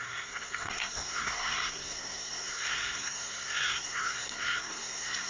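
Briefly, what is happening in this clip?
A chorus of frogs and insects.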